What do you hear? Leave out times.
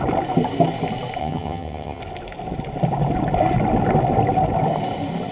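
Scuba diver breathing through a regulator underwater.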